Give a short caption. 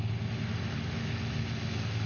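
Piston engines of a P-51 Mustang and a Japanese Zero fighter running at taxi power: a steady, deep engine drone that swells slightly at times.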